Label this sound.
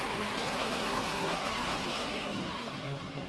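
race car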